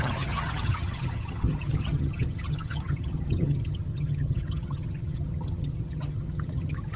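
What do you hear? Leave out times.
Seawater rushing and trickling through a narrow channel between rocks on a rocky shore.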